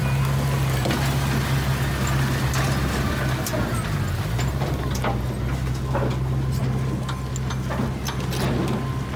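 Bulldozer's diesel engine running steadily under work, its pitch dipping briefly about halfway through before recovering, with scattered clanks and knocks over it.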